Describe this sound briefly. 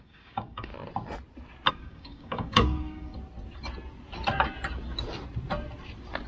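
Metal clicks, clanks and scrapes as the handbrake shoes and their return springs on a Volvo 940's rear hub are worked into place by hand. Irregular knocks.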